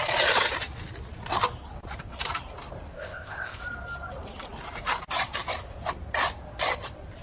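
A steel trowel scraping over wet cement mortar on the top edge of a brick grill, smoothing it against a straight guide strip: one longer, louder scrape right at the start, then a string of short scrapes.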